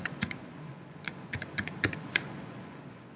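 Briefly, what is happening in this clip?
Typing on a computer keyboard.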